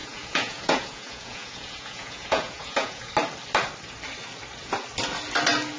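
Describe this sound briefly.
Chopped onion sizzling in hot olive oil in a large stainless-steel pot, stirred with a metal spoon that scrapes and clinks against the pot about a dozen times at uneven intervals.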